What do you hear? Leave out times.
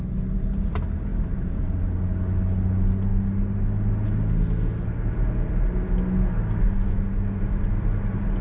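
Car engine and road noise heard from inside the cabin while driving: a steady low rumble.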